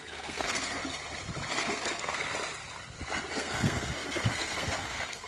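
Muddy water splashing and sloshing as a large fishing net is hauled through a shallow drained pond, with a few heavier splashes about three and a half seconds in.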